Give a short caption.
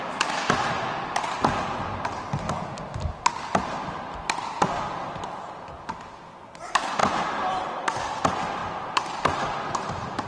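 Rubber big-ball handball struck back and forth in a one-wall rally: repeated sharp smacks of the ball off hands.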